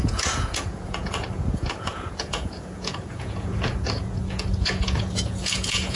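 Irregular light metallic clicks and taps of hand tools and bolts while fuel bowl bolts are started by hand, with a faint steady hum underneath from about halfway.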